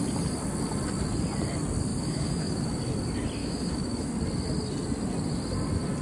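Insects singing a continuous, faint, high pulsing trill over a low background rumble.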